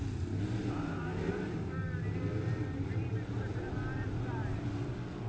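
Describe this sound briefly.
A pack of IMCA Sport Mod dirt-track race cars running together around the oval, their V8 engines blending into one steady drone.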